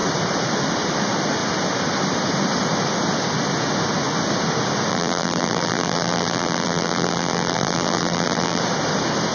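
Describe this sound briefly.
Steady, even rushing noise with no change in level and no calls or other events.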